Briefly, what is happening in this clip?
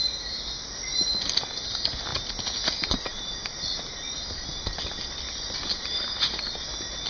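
Night insects chirping in a steady high chorus, with a short chirp repeating evenly throughout.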